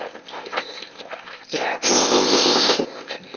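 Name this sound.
slurping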